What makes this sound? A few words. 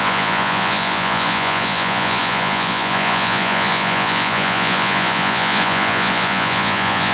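spray can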